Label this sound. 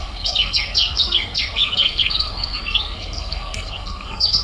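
songbird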